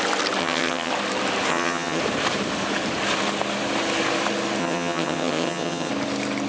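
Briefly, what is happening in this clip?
2005 Tigé 21i wakeboard boat's inboard engine running at speed past the listener, with the hiss of spray from the hull.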